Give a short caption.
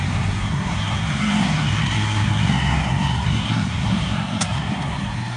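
Ford 5.0 V8 in a 1986 Bronco II revving up and down as the truck crawls up rock ledges under load.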